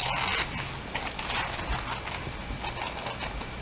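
Tissue paper rustling and crinkling as it is handled and wrapped around a small glass jar, loudest in the first second.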